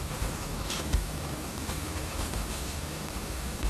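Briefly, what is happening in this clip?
Mechanical pencil scratching faintly on sketchbook paper in many short strokes, with a few sharper taps of the tip on the page.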